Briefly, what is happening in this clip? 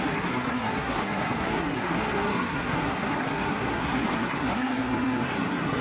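Vehicle engine running steadily.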